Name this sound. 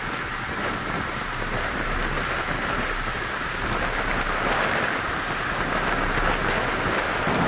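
wind noise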